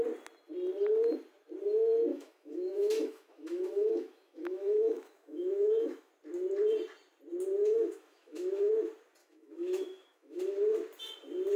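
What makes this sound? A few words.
pigeon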